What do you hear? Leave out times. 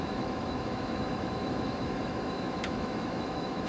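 Canon imagePROGRAF PRO-4100 large-format printer running with a steady whirring hum made of several held tones, starting just after a cut sheet is fed into its slot.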